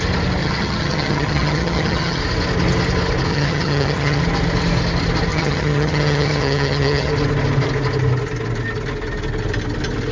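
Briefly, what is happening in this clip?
Motor Rail Simplex narrow-gauge locomotive running, heard from inside its cab.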